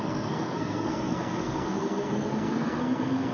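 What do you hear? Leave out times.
Steady machine hiss and hum from pipe-welding equipment at work on steel pipe joints.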